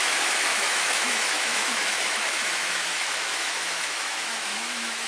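Model trains running on the layout's track: a steady rushing hiss of wheels and motors that slowly fades as the train moves off.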